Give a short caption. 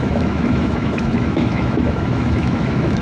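GE dishwasher running mid-cycle: a steady rush of water inside the tub with a constant high motor hum. A few sharp knocks stand out.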